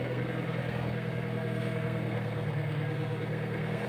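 Fishing boat's engine running steadily at an even, idle-like speed.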